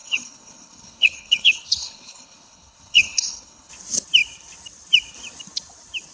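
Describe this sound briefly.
Whinchat calling over and over.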